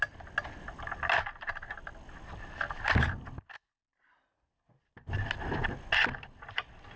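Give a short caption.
Close-up clicks, rattles and scrapes of a rifle and gear being handled against the camera, in two stretches with dead silence between, with a few sharper clicks standing out.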